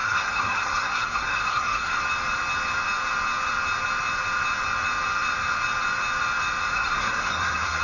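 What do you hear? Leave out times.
Steady whine and running noise of H0-scale model trains operating on the layout.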